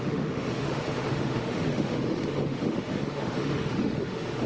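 A small single-engine light aircraft's propeller engine runs steadily at low power while taxiing, with wind buffeting the microphone.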